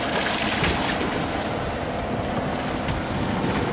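Steady rumble of a sportfishing boat's engine with the wash of water against the hull.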